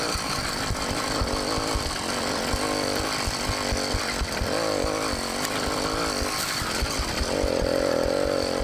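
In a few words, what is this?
bicycle engine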